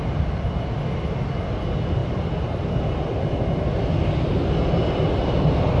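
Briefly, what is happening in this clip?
Jet airliner engines running: a continuous deep rumble with a thin steady whine.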